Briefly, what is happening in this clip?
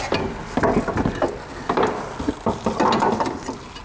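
Metal knocks, clunks and rattles as a new front strut assembly is worked into place at the steering knuckle with hand tools.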